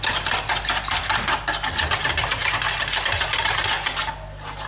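Wire whisk beating milk and egg by hand in a plastic bowl: rapid, steady clicking of the wires against the bowl, stopping about four seconds in.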